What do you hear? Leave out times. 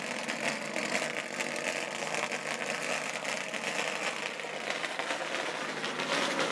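Engine of a heavily modified Nissan Silvia drift car running loud as the car pulls away, the pitch shifting as it moves.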